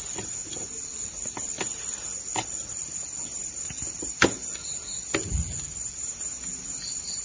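Small metallic clicks and taps as the spring-loaded scissor gear of a Bajaj Pulsar balancer is twisted by hand and pushed into mesh, its two halves loaded against each other; the sharpest click comes about four and a half seconds in, followed by a dull knock. A steady high-pitched chirring runs underneath.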